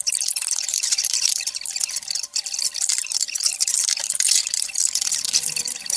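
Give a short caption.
Small hard plastic fingerboard-park pieces clicking and clattering as they are handled and fitted together, an irregular run of quick sharp clicks.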